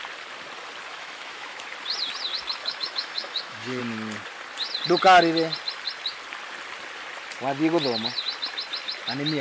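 A man and a woman talking in short exchanges in Kikuyu, over a steady rushing background. Three times, a bird sings the same high phrase: a quick up-and-down note followed by a run of short, rapid notes.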